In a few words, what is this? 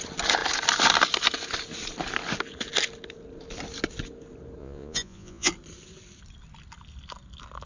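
crunching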